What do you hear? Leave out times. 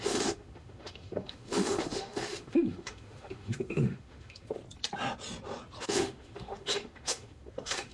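Wide flat noodles in broth being slurped up from a bowl in repeated, irregular sucking bursts, with mouth noises between them.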